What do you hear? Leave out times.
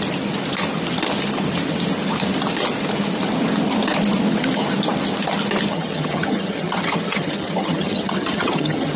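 Steady rain falling, with many sharp, close drop hits scattered through it.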